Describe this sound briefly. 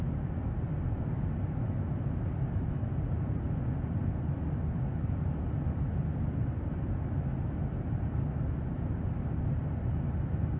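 A steady, loud low rumble that does not change, with no distinct strikes, tones or voices in it.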